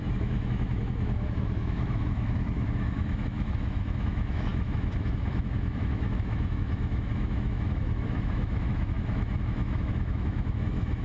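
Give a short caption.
Motorcycle engines idling at a standstill, a steady low rumble led by the camera bike, a chrome cruiser.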